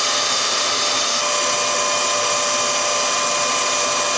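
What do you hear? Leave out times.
Small milling machine's spindle running with a steady mechanical whine.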